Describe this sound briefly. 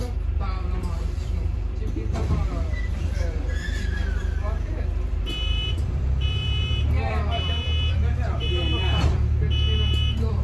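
Interior of a Volvo B5LH hybrid double-decker bus.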